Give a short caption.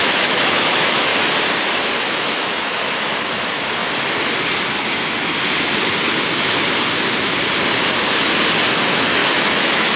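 Ocean surf breaking on a rocky beach.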